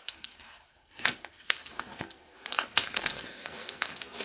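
Crinkling and crackling of the protective paper sheet on a diamond painting canvas as it is handled and peeled back from the sticky canvas, with several sharp crackles around one and three seconds in.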